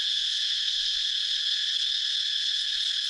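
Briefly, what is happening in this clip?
A dense chorus of cicadas singing: a loud, steady, high-pitched buzz with a fast pulsing, loud enough to read about 84 dB on a sound meter.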